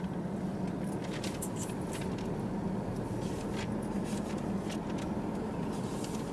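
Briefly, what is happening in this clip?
Steady road and engine noise of a moving car heard from inside the cabin, with a low, even hum. A few brief clicks come through now and then.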